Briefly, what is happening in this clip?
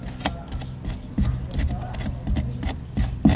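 Water from a garden hose spraying against a truck's wheel and chassis.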